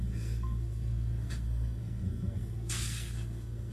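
Interior running noise of a Kintetsu 80000 series Hinotori electric express train: a steady low hum and rumble, broken by short hisses, the loudest about three seconds in.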